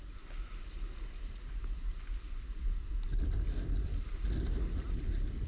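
Wind buffeting the microphone in a steady low rumble, with water sloshing around a stand-up paddleboard on the open sea; the noise swells louder for a couple of seconds past the middle.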